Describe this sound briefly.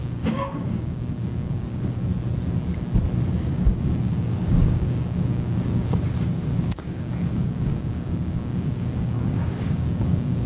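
Courtroom microphone feed carrying a steady low rumble and hum with static, plus a few faint clicks. It is the fault noise of the courtroom mics.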